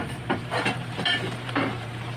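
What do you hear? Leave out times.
A spatula stirring and tossing water spinach and fried tofu in a pan, with irregular clicks and scrapes against the pan in quick flurries and a light sizzle of the frying food. A steady low hum runs underneath.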